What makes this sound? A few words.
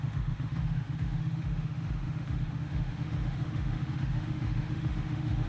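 motorcycle engine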